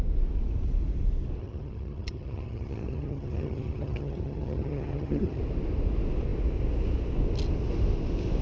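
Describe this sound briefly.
Heavy sea surf breaking and washing against a concrete tetrapod breakwater, with wind rumbling on the microphone.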